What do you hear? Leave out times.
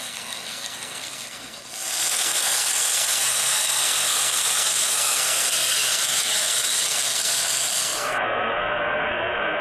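Small electric motor and gearbox of a 1:14-scale RC Tatra 130 model truck whining steadily, heard loud and close from a camera riding on the truck.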